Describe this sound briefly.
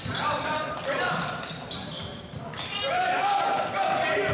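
Basketball game in a gymnasium: a ball bouncing on the hardwood court among players' and spectators' shouting and talk, echoing in the large hall.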